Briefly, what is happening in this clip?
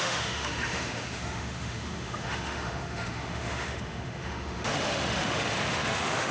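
Rushing noise of water or wind over a steady low motor hum.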